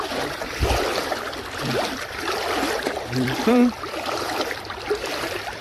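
Boots wading through floodwater, sloshing and splashing with each stride. A brief voice sounds about three seconds in.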